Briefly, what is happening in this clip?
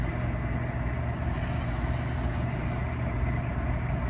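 Steady low hum with an even background hiss and no distinct events.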